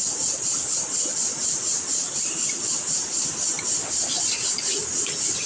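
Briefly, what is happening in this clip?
Steady high-pitched insect chorus with a fast pulsing shimmer. Over it come a few sharp clacks of green bamboo poles being handled and knocked together.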